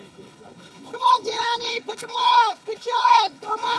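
Spectators shouting encouragement: a quiet first second, then a series of loud, high-pitched held shouts, each falling off at its end.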